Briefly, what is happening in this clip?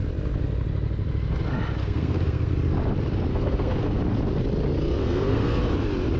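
Motorcycle engine running under changing throttle, its pitch rising and falling continuously, over a heavy low rumble.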